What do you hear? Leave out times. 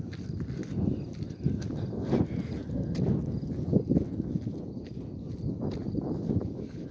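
Irregular footsteps on a muddy, stony dirt track, over a low rumbling noise typical of wind on a phone microphone.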